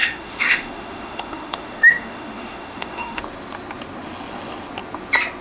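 Pet parrots calling: two short sharp calls, a brief whistled note about one and a half seconds in, then two more sharp calls near the end, with a few faint ticks between.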